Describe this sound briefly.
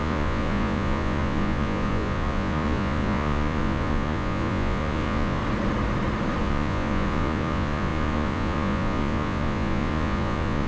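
Cabin noise of a Boeing 777-300ER taxiing, heard from a window seat beside the wing: its GE90-115B engines at taxi power give a steady hum with a higher whine over a constant rumble of the aircraft rolling on the taxiway.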